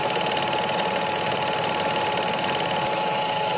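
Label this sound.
machine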